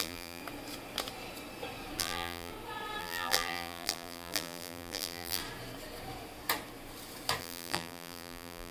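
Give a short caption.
Knife tapping and scraping against the rim and base of a metal pressure-cooker pan while cutting soft steamed kharvas into pieces.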